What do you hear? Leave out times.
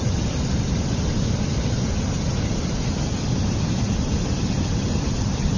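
Steady rushing water of a mountain stream cascading over rocks, one loud, even noise with no break.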